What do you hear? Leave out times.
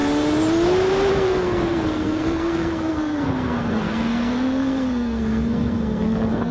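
Brushless motors and propellers of a 7-inch FPV quadcopter whining in flight, the pitch rising and falling with the throttle, over wind rush on the drone's onboard camera microphone.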